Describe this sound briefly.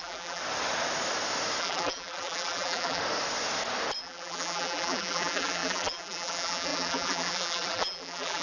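Automatic wire buckle-forming machine running.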